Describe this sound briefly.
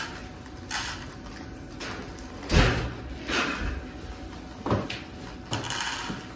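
Irregular clatters and rustles of cat food bowls and dry kibble being handled as cats eat.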